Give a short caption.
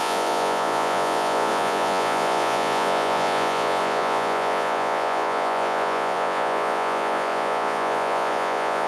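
DJI Spark drone's motors and propellers buzzing steadily, close up, while it hovers carrying an extra 360 camera.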